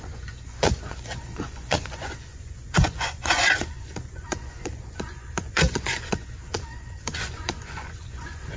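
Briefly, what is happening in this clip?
Irregular sharp knocks and thuds, as of hard objects being handled and set down.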